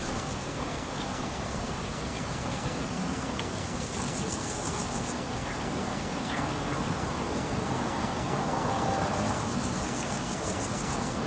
Unnamed Road, Sic, Romania - Resting on the grass on a summer day
Recording made while sitting on the grass in the summer in a small village in Transylvania.